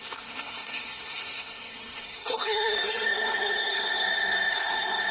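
Ultimaker 2 3D printer's Z-axis stepper motor lowering the build plate: a whine that starts about two and a half seconds in, sweeps up in pitch as the motor speeds up, then holds one steady pitch. A few faint clicks come before it.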